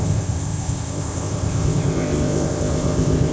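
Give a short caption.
Motorcycle engine passing close through floodwater.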